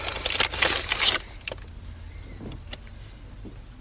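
Food wrapper crinkling for about a second and a half, then a low steady car-cabin rumble with a few small clicks.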